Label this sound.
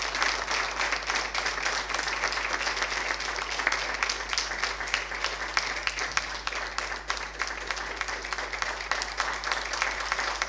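applause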